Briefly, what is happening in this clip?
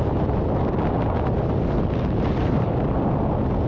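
Freefall wind of a skydive rushing over the camera's microphone: a steady, heavy rumble with short hissier flurries now and then.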